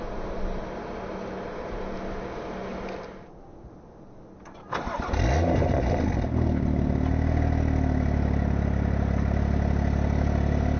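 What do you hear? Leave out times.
BMW M2's turbocharged straight-six through a decatted Fi valved exhaust, exhaust valves closed.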